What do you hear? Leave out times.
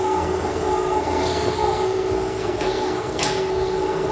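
Ghost-train ride car running along its track.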